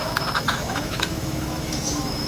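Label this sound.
spoons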